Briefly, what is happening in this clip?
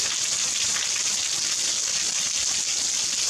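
Steady rain falling: an even, unbroken hiss with the patter of many individual drops, no thunder.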